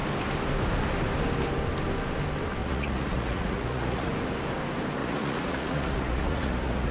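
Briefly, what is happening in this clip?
Sea water sloshing and lapping around an inflatable kayak, with the splashes of double-bladed paddle strokes.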